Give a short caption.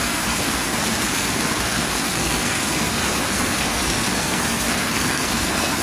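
Heavy storm rain pouring down steadily, a continuous even hiss of rain on the ground and foliage.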